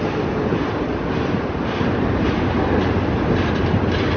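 Canadian Pacific double-stack container freight train rolling past with a steady rumble, its wheels clicking over the rail joints from about halfway through.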